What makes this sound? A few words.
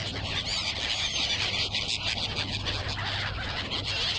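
gull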